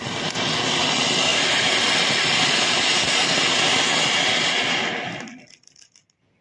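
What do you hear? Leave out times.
Cone fountain firecracker (anar) spraying sparks with a loud, steady hiss.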